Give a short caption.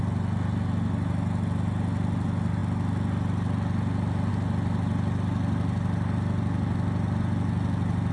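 Diesel engine of a tracked spider access platform running steadily at constant speed, powering the hydraulics as the boom is raised.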